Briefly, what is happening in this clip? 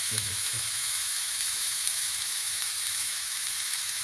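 Chicken steak, fries and vegetables sizzling on a hot sizzler plate: a steady hiss with faint crackles.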